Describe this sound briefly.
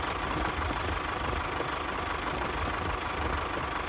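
A rooster crows several times.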